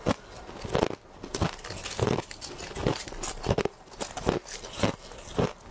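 Close-miked crunching of hard, thin ice slabs being bitten and chewed, a sharp crunch about twice a second.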